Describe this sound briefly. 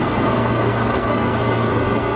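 Honda CB500X's parallel-twin engine running steadily at road speed, with wind rushing over the camera microphone.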